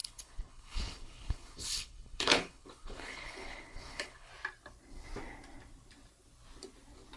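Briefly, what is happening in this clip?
Handling noise at a sewing machine: fabric being moved and rustled under the presser foot, with scattered light clicks and knocks from adjusting the machine, over a faint low hum.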